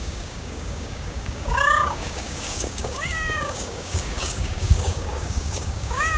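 A domestic cat meowing three times: short meows about one and a half seconds in, again a second and a half later, and once more near the end.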